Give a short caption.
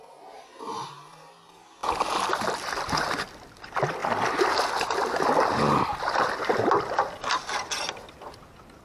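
A hooked bowfin thrashing at the surface beside the boat.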